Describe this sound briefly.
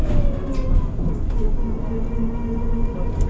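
Electric traction motor of a Switch MetroCity EV bus whining loudly, several tones falling together as the bus slows.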